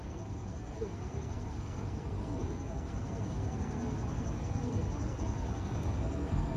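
A cricket chirping in a fast, high, pulsed trill that pauses briefly a few times. Beneath it a low rumble of outdoor background noise slowly grows louder.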